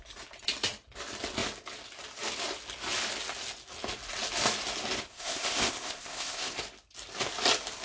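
Plastic poly mailer being slit open and pulled apart, with crinkling and rustling of plastic throughout and sharp crackles. Near the end a foil bubble mailer is drawn out of it.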